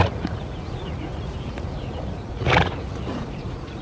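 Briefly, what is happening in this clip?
Przewalski's horses snorting.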